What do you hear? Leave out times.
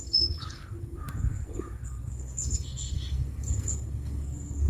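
Birds calling: a scatter of short, high chirps repeated throughout, with a few lower calls in between, over a steady low rumble on the microphone.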